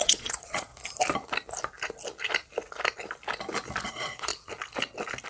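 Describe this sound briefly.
A person chewing and crunching a mouthful of stir-fried spicy pork with rice and side dishes, close to the microphone: a quick, steady run of small crisp crunches.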